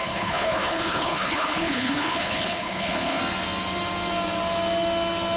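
High-speed router spindle on a Panasonic six-axis robot running with a steady whine as it trims a molded plastic part. About one and a half seconds in its pitch sags and then recovers and holds steady.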